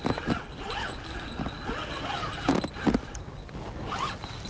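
Wind rumbling on the microphone, with a few irregular crunches and knocks, the sharpest about three seconds in and near the end.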